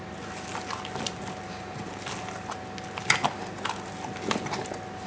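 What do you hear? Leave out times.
A utensil stirring thick muffin batter with chopped Toblerone in a stainless steel bowl: irregular scrapes and clicks against the metal.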